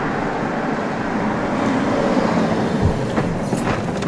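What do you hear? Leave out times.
BMW X3 SUV driving past.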